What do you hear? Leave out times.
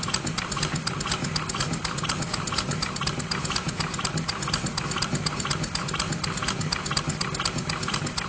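Scratch-built twin-cylinder model of an Armstrong hydraulic engine running on compressed air: a steady, rapid chatter of exhaust puffs and moving parts, even in speed throughout.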